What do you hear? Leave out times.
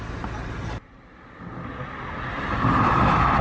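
A road vehicle passing by.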